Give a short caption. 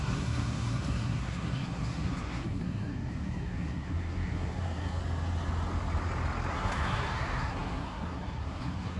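Diesel bus engines running hard as buses pull away and pass close by, a loud low engine drone over road noise.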